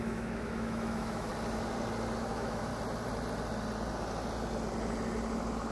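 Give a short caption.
Road traffic with a steady engine hum underneath, an unbroken low drone with the wash of passing vehicles swelling and fading over it.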